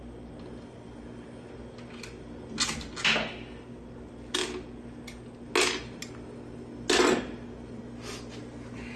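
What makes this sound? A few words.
metal clanking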